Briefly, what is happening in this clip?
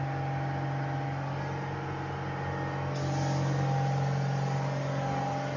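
Compressed-air paint spray gun hissing steadily as it sprays car paint, over a steady machine hum.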